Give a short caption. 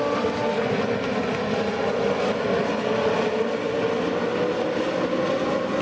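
A pack of Legends race cars, powered by Yamaha four-cylinder motorcycle engines, running laps together: a dense, continuous engine drone with several overlapping engine notes rising and falling as the cars accelerate down the straights and lift for the turns.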